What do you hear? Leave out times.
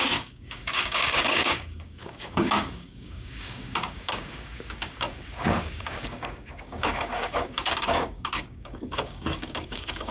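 Scattered clicks, knocks and scrapes of gloved hands and a screwdriver working the plastic and metal parts inside the rear of an HP LaserJet 4001 printer while taking out its fuser.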